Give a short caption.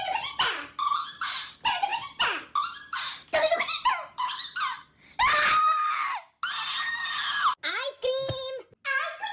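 Loud, rapid vocalising and screaming in short shouted syllables.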